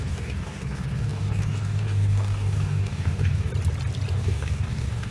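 Water pouring and splashing over a ribbed sluice mat as the mat is rinsed, with a low steady hum underneath.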